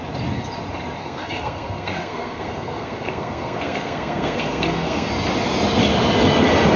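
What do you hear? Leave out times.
London Underground S stock train passing close at speed, its wheels rumbling on the rails, with steady high whines running over the rumble.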